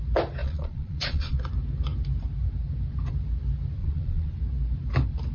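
Plastic ink pad case being handled and its pad dabbed onto a stamp mounted on an acrylic block: two sharp clicks about a second apart near the start, then scattered faint taps and one more click later, over a low steady hum.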